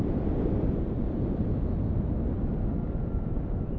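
Steady wind rush and road rumble from a Zero SR/S electric motorcycle being ridden, picked up by the onboard microphone, with a faint thin whine in the background.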